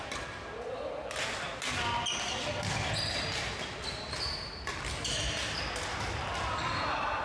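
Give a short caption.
Badminton rallies in a large echoing hall: repeated sharp racket strikes on shuttlecocks and shoes squeaking on the wooden court floor, over indistinct voices from around the hall.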